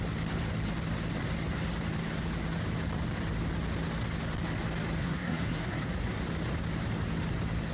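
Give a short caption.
Bell UH-1 Huey helicopter in steady cruising flight, heard from on board: its turbine engine and two-blade main rotor make a loud, steady drone with a strong low hum.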